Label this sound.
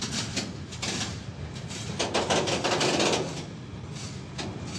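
freight train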